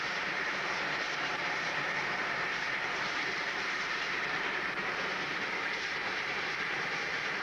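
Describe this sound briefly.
Oil-fired 141R class 2-8-2 steam locomotive working hard upgrade with its train: a steady exhaust with the rumble and clatter of the wheels on the rails.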